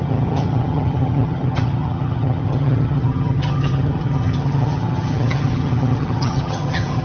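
A steady low mechanical hum, like an engine or machinery running evenly, begins just after a short cut, with a few faint clicks over it.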